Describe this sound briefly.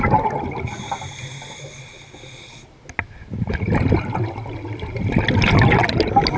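Scuba diver's exhaled breath bubbling out of the regulator underwater.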